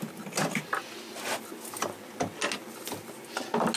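Scattered metal clicks and clinks of a chuck key working the jaw screws of a lathe's four-jaw chuck while a workpiece is centred, with a louder clink near the end.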